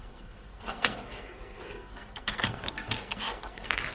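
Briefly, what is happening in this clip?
Plastic fan shroud of an ASUS Strix GTX 1080 graphics card being handled and worked loose by hand: scattered light clicks and short rustles.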